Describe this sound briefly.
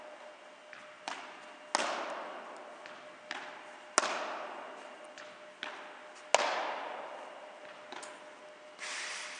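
Padel ball hit over and over, by the racket and off the glass walls and court floor.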